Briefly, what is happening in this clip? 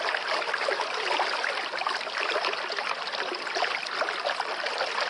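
Small waterfall splashing down rocks into a stream.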